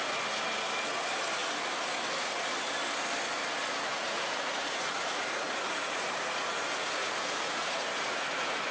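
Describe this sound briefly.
Simplicity Legacy garden tractor engine running steadily as the tractor drives across a lawn.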